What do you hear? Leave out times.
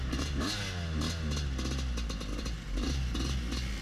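Off-road motorcycle being ridden, heard from the bike itself.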